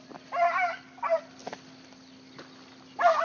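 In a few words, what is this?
dog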